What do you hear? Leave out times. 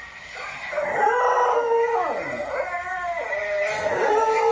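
Dog howling, joined by dog howls played back from a recorded video. Several long howls overlap, rising and falling in pitch.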